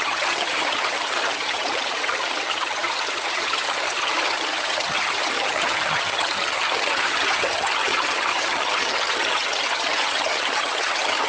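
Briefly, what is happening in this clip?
Rushing river water, a steady, even rush with no breaks.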